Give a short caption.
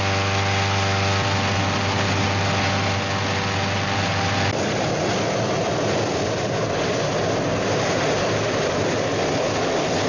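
Petrol engine of a hot-air balloon inflator fan running steadily, blowing air into the envelope.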